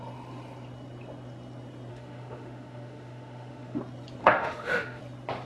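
A man gulping down a thick green veggie drink from a glass, quiet over a steady low hum, then a sharp clack about four seconds in as the glass is knocked down, with a couple of shorter noises after it.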